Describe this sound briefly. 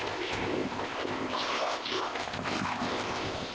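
River water rushing and splashing against a kayak's bow as it moves downstream.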